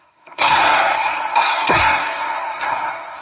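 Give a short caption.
A racquetball rally.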